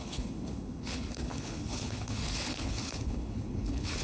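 Footsteps through fallen leaves and twigs on a woodland floor: faint, with a series of light, irregular crackles.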